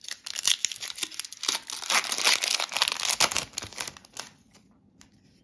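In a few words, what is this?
foil wrapper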